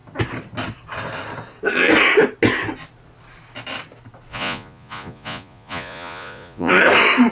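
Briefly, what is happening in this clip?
A man coughing hard in repeated fits after a deep bong hit of cannabis smoke.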